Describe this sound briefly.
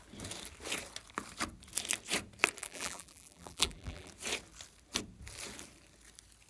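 Hands squeezing, stretching and kneading a large lump of glossy slime mixed with glitter, making irregular sticky clicks and pops, with a few quieter pauses.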